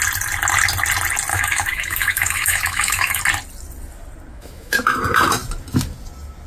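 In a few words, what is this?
water pouring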